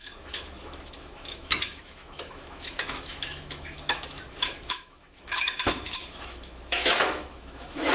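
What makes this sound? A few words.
transmission parts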